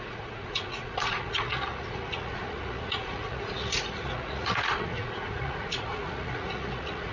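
Steamed blue crab shell being cracked and pulled apart by hand: irregular small cracks, snaps and clicks, the loudest cluster about four and a half seconds in. A steady low hum, likely from a fan running, lies underneath.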